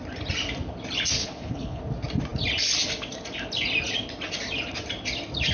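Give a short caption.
Cockatiels chirping and squawking in short calls, mixed with the pecking and crunching of a cockatiel eating pellets from a plastic feeder.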